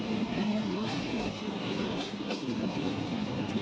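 Passenger express train running at speed through a station, heard from aboard a coach: a steady, loud rumble of wheels on the track with a low hum, and a few sharp clicks of wheels passing over rail joints.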